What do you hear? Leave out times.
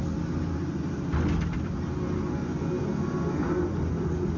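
Cat 568 log loader's diesel engine running steadily under hydraulic load, with a few sharp knocks as logs are dropped onto the truck's bunks.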